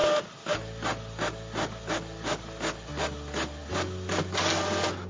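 Inkjet printer running, its print carriage moving along the rails with a regular chattering beat of about three strokes a second over a low steady hum that shifts pitch a few times. It stops shortly before the end.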